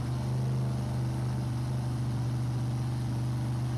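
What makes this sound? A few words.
truck engine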